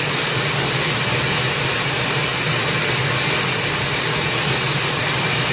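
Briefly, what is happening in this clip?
Steady radio static: an SDR receiver tuned to 410 MHz, hissing with no signal on the channel because the transmitter has not yet started.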